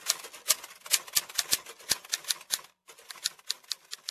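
Typewriter key clicks, fast and irregular at about five or six a second, with one short break about three quarters of the way through.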